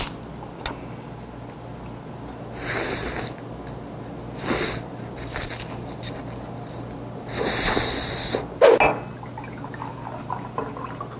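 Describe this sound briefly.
Close eating sounds: chewing and sucking on crab and noodles.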